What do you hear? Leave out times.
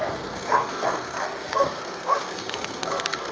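Mountain bike riding on asphalt, heard from a phone mounted on the bike: steady road and wind noise with light rattling.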